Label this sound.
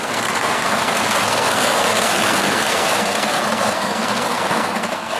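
kart wheels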